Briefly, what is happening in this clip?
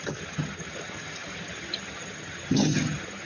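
Fingers picking and scratching at the packing tape of a cardboard parcel box over a steady hiss.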